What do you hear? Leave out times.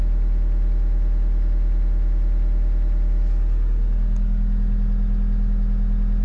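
John Deere 333E skid steer's diesel engine running steadily at idle.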